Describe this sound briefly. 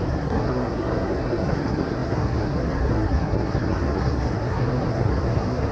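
Shallow creek water rushing over rocks and riffles: a steady wash of water noise.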